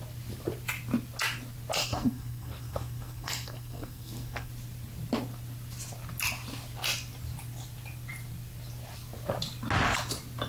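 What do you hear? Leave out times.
Close-up chewing of pepperoni pizza, with irregular crunches of crust and small wet mouth clicks over a low steady hum.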